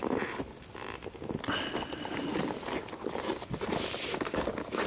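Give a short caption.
Hands handling and rubbing a cardboard-backed plastic blister package: soft crinkling and scraping with scattered small taps and a couple of louder knocks.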